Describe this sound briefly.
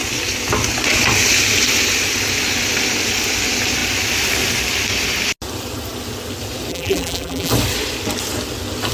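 Beef liver pieces sizzling in hot oil and onions in a metal pot.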